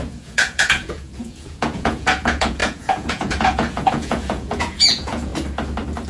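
Wooden spoon stirring scrambled egg and chopped sausage in a frying pan: irregular scrapes and taps against the pan, over a steady low hum.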